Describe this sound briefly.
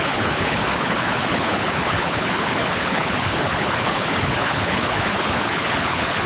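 Shallow rocky river rushing over boulders in white-water rapids, a steady, unbroken rush of water.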